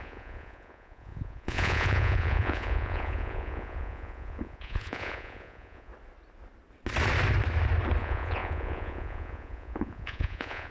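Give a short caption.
Daylight firework shells bursting in the air.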